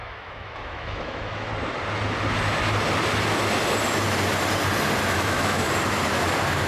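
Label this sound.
train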